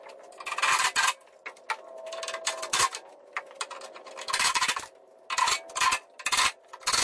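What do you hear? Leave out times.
Short, irregular bursts from a cordless drill/driver driving the bolts of a steel welding cart, mixed with clicks of the metal cart parts being handled.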